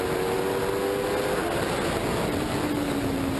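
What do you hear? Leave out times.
F1 racing sidecar's 1000 cc four-stroke engine at racing speed, heard onboard with wind rush. The engine note climbs under acceleration and drops on braking several times.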